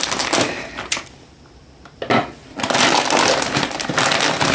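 Plastic courier mailer bag crinkling as it is handled. There is a quiet pause and one sharp click about two seconds in, then the crinkling resumes.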